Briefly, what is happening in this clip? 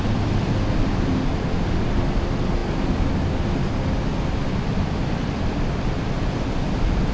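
Waterfall on a river, water rushing in a steady, even noise that does not let up.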